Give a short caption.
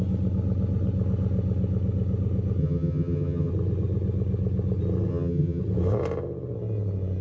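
Ford F-150's V8 breathing through a Roush cat-back exhaust.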